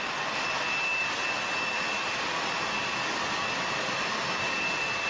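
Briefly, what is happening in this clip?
Industrial rug-washing machine running with its rotary brushes turning.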